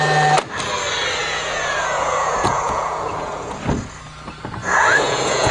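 Cordless nail gun nailing wooden window trim. Its motor spins up with a rising whine and holds a steady tone, then fires a nail with a sharp crack about half a second in. The whine falls away over the next few seconds, and near the end the motor spins up again for the next nail.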